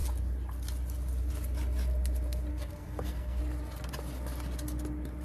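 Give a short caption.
Crackling and popping from a wood fire burning under a large lidded cast iron pot.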